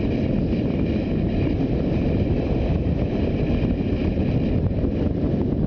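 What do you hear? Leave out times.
Adventure motorcycle cruising along a road: wind rushing over the camera microphone and muffled engine running blend into a steady, low rush.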